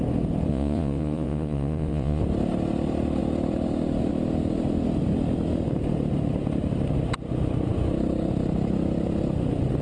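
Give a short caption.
Dirt bike engine running continuously under throttle as the bike rides.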